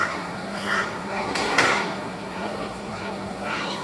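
Bird calls outdoors: a few short, arching cries in the first second, then a brief louder, noisier burst just before two seconds in. A steady low hum runs underneath.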